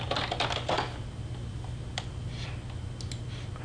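Typing on a computer keyboard: a quick run of keystrokes in the first second, ending in one louder stroke. A few single clicks follow later.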